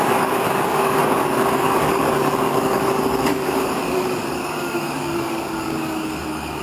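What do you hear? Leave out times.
Horizontal boring mill running.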